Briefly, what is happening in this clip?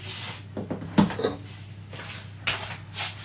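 Scattered light clicks and knocks of a plastic measuring spoon and a baking powder tub being handled and set down on a kitchen worktop.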